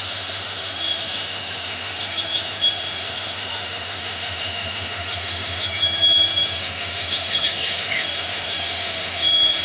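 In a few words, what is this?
diesel locomotive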